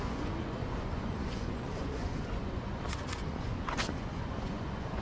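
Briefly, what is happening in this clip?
City street ambience: a steady rumble of road traffic.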